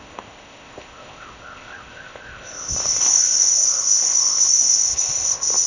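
Insects buzzing, a loud, steady, high-pitched drone that sets in suddenly about two and a half seconds in, over faint outdoor background.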